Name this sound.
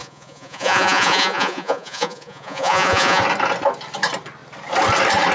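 boat motor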